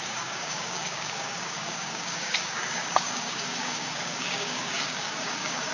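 Insects droning in a steady high-pitched tone, with one short sharp tick about three seconds in.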